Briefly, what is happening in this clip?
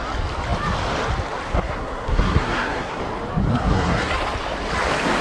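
Waves washing onto a beach, with wind gusting on the microphone.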